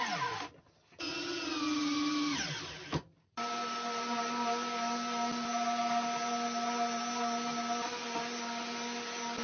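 A cordless drill-driver runs briefly twice, its pitch falling each time it stops. About three and a half seconds in, a random orbital sander with a dust-extraction hose starts and runs steadily, sanding pine boards.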